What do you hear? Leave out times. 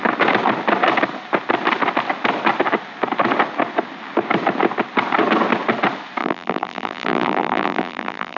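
Two fighting cocks scuffling in the pit.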